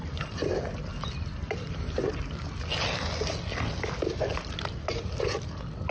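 A spatula stirring chicken curry in an open aluminium pressure cooker: irregular short knocks and scrapes of the spatula against the pot, with soft sounds of the gravy being moved.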